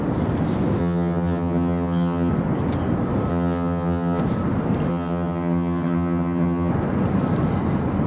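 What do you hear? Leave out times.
Steady low rumble of a large cruise ship manoeuvring in port, carrying across the water, with a faint thin high whine coming and going.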